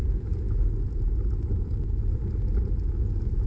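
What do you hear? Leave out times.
Steady low wind rumble buffeting a camera microphone on a moving bicycle, blended with road noise.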